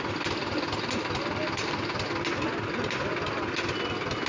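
A tractor engine running steadily, with a sharp tick repeating about every two-thirds of a second.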